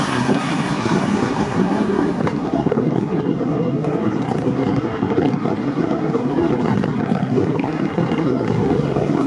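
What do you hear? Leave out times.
A car driving on town streets.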